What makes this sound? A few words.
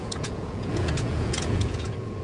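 metal parts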